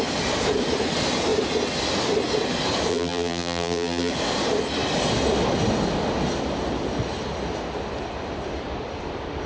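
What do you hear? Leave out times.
JR Freight EF65 electric locomotive approaching and passing, hauling a long train of Koki container wagons.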